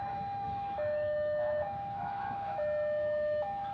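Railway level-crossing warning alarm sounding a high and a low tone in turn, each held about a second, over the low rumble of a train.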